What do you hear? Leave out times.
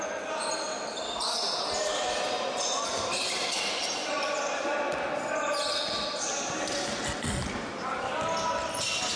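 Basketball dribbled on a hardwood court during live play, with indistinct voices of players and people courtside echoing in a large sports hall.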